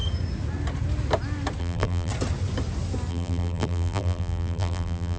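Metal utensils clinking and scraping on a stainless-steel griddle tray: several sharp clinks scattered over a steady low rumble.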